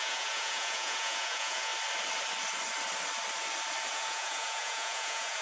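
Sanyo blower fan running steadily, a very noisy rush of air with a steady whine in it, forcing air onto the underside of a laptop motherboard beneath the CPU.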